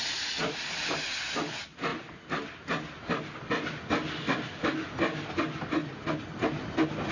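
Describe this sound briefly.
An 1897 Baldwin steam locomotive.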